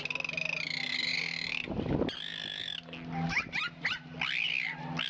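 Dolphins whistling: long, wavering high-pitched whistles and quick rising and falling chirps over a low steady hum, with a brief low rush of noise about one and a half seconds in.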